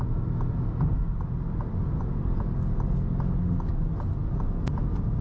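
Cabin noise of a Citroen C4 at highway speed: the 1.2 PureTech three-cylinder petrol engine running steadily under road and wind rumble, with a regular light ticking about two and a half times a second and one sharp click near the end.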